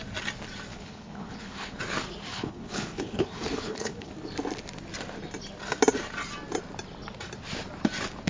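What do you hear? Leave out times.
Garden spade digging into soil: irregular crunching and scraping as the blade is pushed in and levered.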